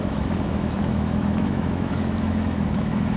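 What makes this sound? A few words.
engine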